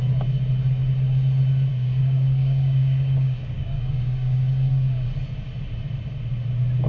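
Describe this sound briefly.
Steady low drone of a car driving on a wet road, heard from inside the cabin: engine and tyre noise.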